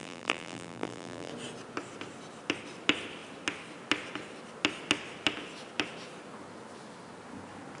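Chalk writing on a chalkboard: a run of sharp taps and clicks as the chalk strikes the board with each letter stroke, about two a second, stopping about six seconds in.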